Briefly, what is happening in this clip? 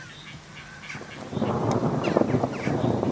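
Birds calling in many short chirps.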